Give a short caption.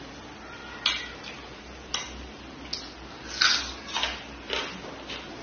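Eating by hand from a steel plate: fingers mixing rice and curry tap and scrape the plate, with wet chewing and lip-smacking sounds, as irregular short clicks and smacks.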